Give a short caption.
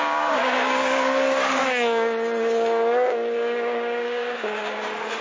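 Rally car engine revving hard, its pitch climbing and dropping repeatedly through gear changes and throttle lifts.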